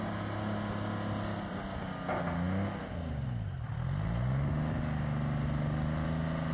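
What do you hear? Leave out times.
Timberjack 208D skidder's diesel engine running as the machine drives closer, growing louder as it nears.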